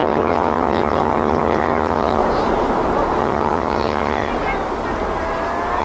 Vistula riverbank, Kraków, Poland - (722 UNI) Children playing in distance on snowy winter Sunday
Recording of children playing taken from across the river. During the time of recording on tram passed on the bridge on the left and one train on the bridge on the right.
Recoreded with UNI mics of Tascam DR100 MK III.